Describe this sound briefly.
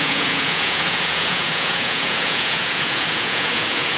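N-scale model trains running on the layout: a steady rushing rattle of small wheels on track, with a faint motor hum that comes and goes.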